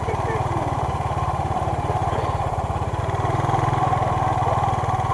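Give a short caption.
Small motorcycle engine running steadily while being ridden at low speed over a rough dirt road.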